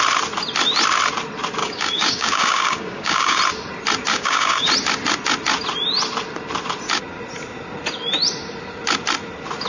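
Birds calling: a short high whistle rising in pitch, repeated about once a second, with harsh rasping calls in quick succession during the first half and again near the end.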